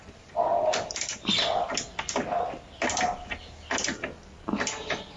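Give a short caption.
Socket ratchet wrench clicking as it tightens a radiator guard mounting bolt, in short runs of rapid clicks with pauses between strokes.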